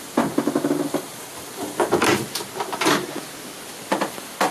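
Irregular knocks and clicks, about half a dozen, with short creaks between them, from moving through a boat's small interior cabins.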